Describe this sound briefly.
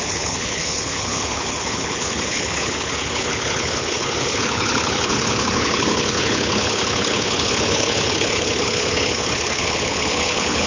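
Mahindra tractor engine running steadily, driving a paddy thresher whose drum keeps up a continuous mechanical din as rice bundles are threshed.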